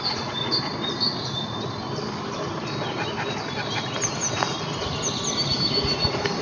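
Songbirds singing: short high notes repeated at a steady pace, then a few down-slurred phrases and a held high note, over a steady background hiss.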